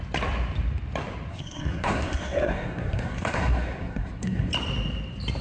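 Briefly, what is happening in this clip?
Badminton rally: sharp cracks of rackets striking the shuttlecock at irregular intervals, mixed with short high squeaks of sports shoes on a wooden sports-hall floor.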